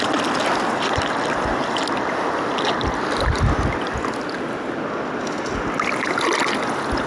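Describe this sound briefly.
Shallow river water sloshing and lapping.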